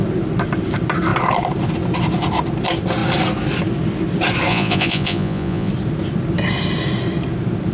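Rubbing and scraping of a cylindrical canister being handled, its top twisted, with scattered sharp clicks and a short squeak about three-quarters of the way through.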